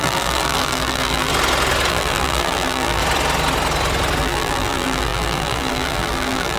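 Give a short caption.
Isuzu 4HK1 four-cylinder turbodiesel idling steadily, heard up close at the open engine bay.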